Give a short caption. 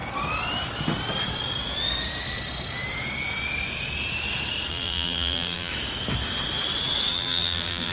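Whine of a Tamiya F104 1/10-scale radio-controlled Formula 1 car's electric motor and gears, the pitch climbing and falling over and over as the car speeds up and slows for the corners, with a few short clicks along the way.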